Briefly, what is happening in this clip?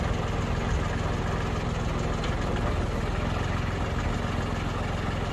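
Loader tractor's engine idling steadily.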